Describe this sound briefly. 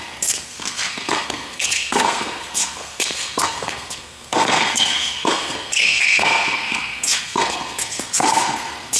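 Tennis rally on an indoor hard court.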